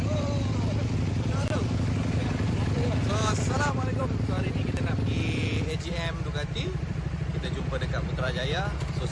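Ducati motorcycle engines idling loudly close by, a dense low, pulsing rumble; it eases off somewhat about five and a half seconds in.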